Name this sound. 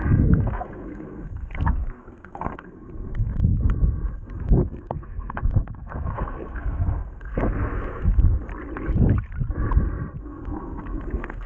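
underwater water noise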